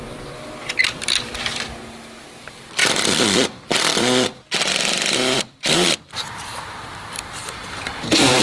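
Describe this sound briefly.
Cordless drill running in several short bursts on screws in a wooden frame: four quick runs close together.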